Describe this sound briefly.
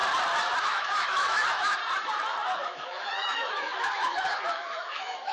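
Loud laughter from a group of people, many voices at once, starting suddenly and going on without a break.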